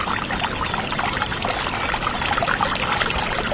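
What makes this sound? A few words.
fountain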